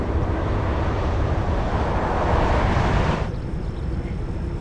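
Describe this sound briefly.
Distant Airbus A330 jet engines at the runway: a steady low rumble.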